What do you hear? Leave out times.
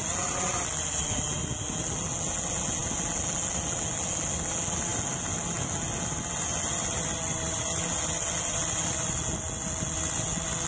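Small quadcopter drone's electric motors and propellers running in flight, heard from its own onboard camera: a steady buzz with a high whine, its pitch shifting slightly now and then as the drone manoeuvres.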